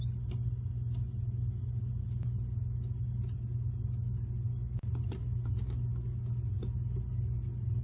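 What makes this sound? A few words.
songbird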